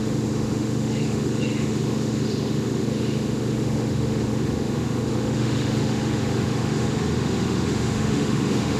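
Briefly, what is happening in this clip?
A motor running steadily in the background.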